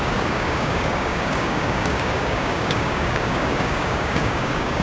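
Steady rushing of flowing mountain creek water, with a few faint ticks over it.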